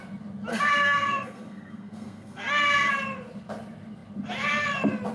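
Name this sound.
cat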